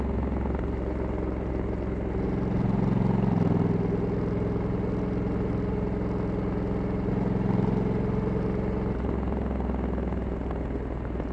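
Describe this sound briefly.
Honda Africa Twin 1100's parallel-twin engine running on the move on its stock exhaust. The engine note swells and eases with the throttle.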